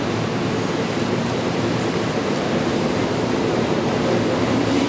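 Steady hum and rush of a Keihan 10000 series electric train standing at a station platform with its onboard equipment running, swelling slightly near the end.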